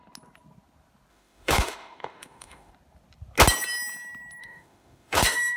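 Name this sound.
gunshot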